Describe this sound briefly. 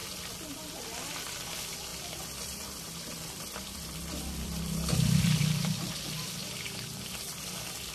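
Whole round scad (galunggong) frying in hot oil in a wok.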